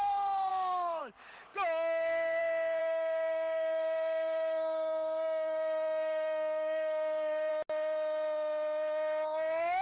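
A radio football commentator's drawn-out goal cry, 'Gooool', held on one high steady pitch: the first shout sags and breaks off about a second in, and after a quick breath a second long held note runs on for about eight seconds. It signals that a goal has just been scored.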